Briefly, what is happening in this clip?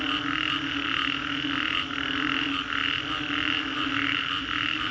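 A dense chorus of many frogs calling after a storm. Fast, overlapping higher-pitched calls sit over a lower, steady croaking, and the chorus keeps an even level throughout.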